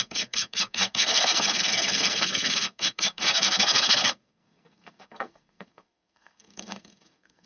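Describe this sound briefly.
A hand rasp is scraped across the wooden gunstock.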